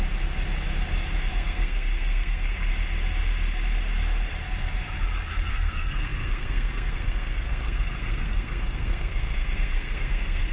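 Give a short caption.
Racing go-kart engine running continuously under load, heard from a camera mounted on the kart, with a steady low hum and an even hiss over it. A short higher tone comes in briefly a few times.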